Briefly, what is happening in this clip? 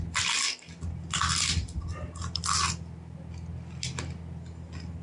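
A person chewing and crunching fuchka (pani puri), the crisp fried puri shells breaking in the mouth.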